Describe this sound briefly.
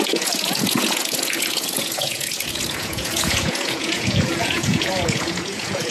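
Running water trickling and splashing continuously, fairly faint.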